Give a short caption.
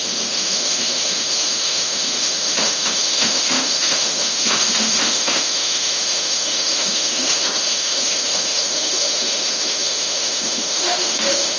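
Kitchen faucet running into a stainless steel sink with a steady hiss. Repeated sharp splashes break through it as a blue-and-gold macaw flaps its wings in the water.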